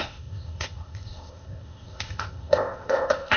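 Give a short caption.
Small screwdriver scraping, clicking and tapping against the plastic midframe of an Asus Z008D smartphone as it is taken apart, in irregular bursts of scratching with sharp ticks between them.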